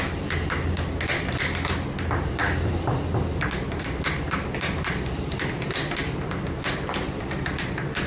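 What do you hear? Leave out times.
Thin wooden stick clicking and tapping against the sides of a small plastic cup while stirring a wet clay, water and soap mix for slime.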